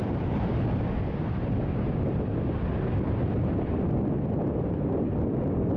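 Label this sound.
jet airliner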